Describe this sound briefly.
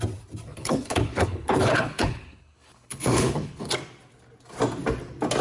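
A run of about six rattling metal clunks and scrapes as the old Skiroule snowmobile's hood latch is worked and its fibreglass hood is lifted open.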